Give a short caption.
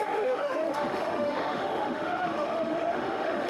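A large crowd talking and shouting at once around a vehicle, many voices overlapping.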